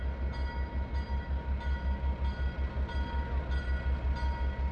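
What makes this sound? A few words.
diesel locomotive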